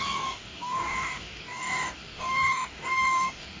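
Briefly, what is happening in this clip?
A monkey giving a string of about six short, clear, level-pitched calls.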